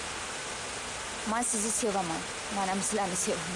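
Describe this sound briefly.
A steady hiss of background noise.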